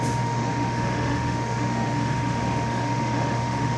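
Steady machine noise of a glassblowing studio's gas-fired glory hole and blowers running: a constant low hum with a steady high whine on top.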